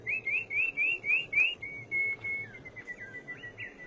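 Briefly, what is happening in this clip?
King bird-of-paradise singing. It gives a fast trill that climbs into a run of quick rising whistled notes.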